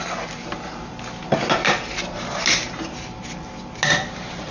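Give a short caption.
A stainless steel ladle clinking and scraping against the sides of a stainless steel saucepan as soup is stirred, in irregular bunches of sharp metallic clicks, some ringing briefly.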